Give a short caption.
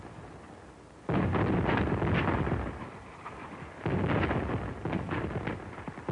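Howitzers firing in an artillery barrage: heavy blasts that start suddenly and fall away in a long rumble. The firing comes closer together until it runs nearly continuous.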